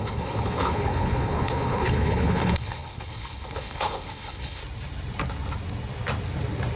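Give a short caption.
Beef sizzling on a small tabletop barbecue grill, a steady frying hiss with a few sharp pops.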